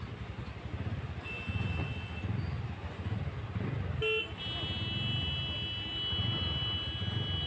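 A two-wheeler's engine running at low speed, with short electric horn beeps: one about four seconds in and a quick run of four near the end. A steady high-pitched tone sounds for about three seconds between them.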